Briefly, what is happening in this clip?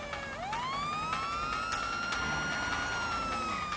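Siren-like wailing tone.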